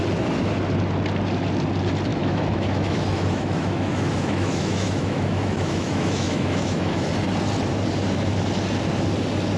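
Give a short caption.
Garden hose nozzle spraying water through a dirty rooftop air conditioner's condenser coil to wash the dirt out: a steady hiss of spray and splashing water. A steady low hum runs underneath.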